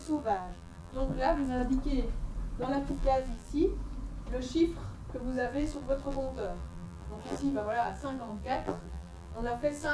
Mont-Saint-Guibert, Belgique - Formation at the IBW center
A training about the "Clic-4-Wapp" project, from the Minister Carlo Di Antonio. The aim is to evaluate the state of dirt of the Walloon municipalities. The teacher explains how to count dirts in the streets, where and why. The teacher is Lorraine Guilleaume.
25 February, 11:00